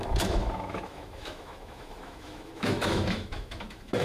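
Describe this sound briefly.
Hotel room door being pushed open.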